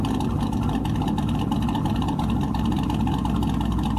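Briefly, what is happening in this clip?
Chevrolet Silverado 5.3-litre V8 with a BTR Stage 2 truck cam idling with a choppy cam lope through true dual exhausts.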